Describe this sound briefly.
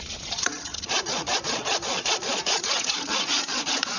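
A saw cutting through wood.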